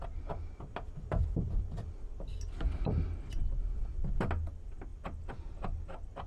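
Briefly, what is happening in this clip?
Hand tools and small metal parts clicking, tapping and knocking irregularly against a Stihl 028 chainsaw and the work table while it is being taken apart: screwdriver work on its screws and covers, with light metallic clinks.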